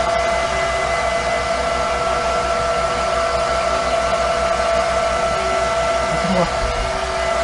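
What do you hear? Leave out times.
Hand-held hair dryer running steadily, a rush of air with a steady motor whine.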